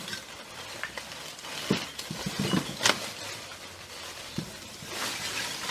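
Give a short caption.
Scattered clinks and knocks of dishes, utensils and lumps of charcoal being handled at an outdoor grill, with chickens calling in the background.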